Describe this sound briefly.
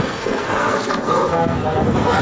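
Radio-controlled monster trucks running on a dirt track, mixed with people's voices.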